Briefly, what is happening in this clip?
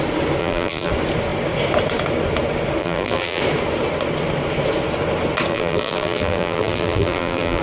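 Small screwdriver clicking and scraping as it turns out screws on the underside of a Dell Latitude E5420 laptop, with scattered taps of screws and parts handled on a hard table.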